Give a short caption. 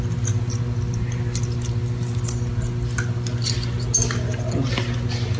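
Light metallic clicks and clinks of small sauna door-handle parts and screws being worked loose by hand, scattered irregularly, over a steady low electrical hum.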